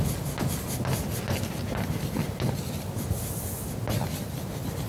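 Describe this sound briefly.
Chalk writing on a blackboard: irregular sharp taps, about seven, as the chalk strikes the board, with soft scraping between them.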